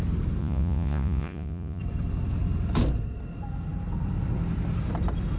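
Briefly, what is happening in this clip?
Car engine idling, heard from inside the cabin. Knocks and rustles from someone climbing in and settling.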